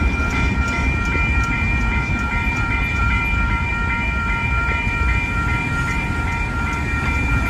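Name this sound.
freight train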